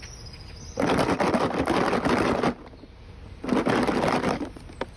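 Dog treats shaken hard in their package: two bursts of rapid rattling, the first about a second in and lasting nearly two seconds, the second shorter, near four seconds in.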